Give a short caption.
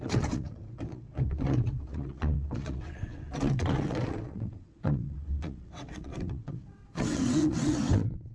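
A wooden canoe seat is being fitted into its hangers: a string of knocks and clatters of wood and hardware against the hull. A cordless drill runs in short spells to drive the mounting fasteners.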